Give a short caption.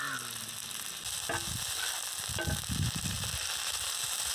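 Chopped onion, garlic, chilli and tomato sizzling in a flat iron pan, with a steel spatula stirring and clicking against the iron now and then.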